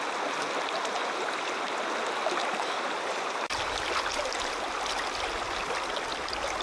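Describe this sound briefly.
A faint start with a few light clicks.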